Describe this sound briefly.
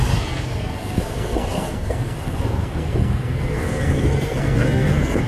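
Street traffic: a motorcycle and cars drive past close by, engines running.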